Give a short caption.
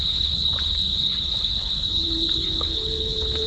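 A chorus of forest insects.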